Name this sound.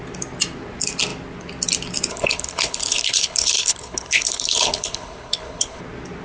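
foil wrapper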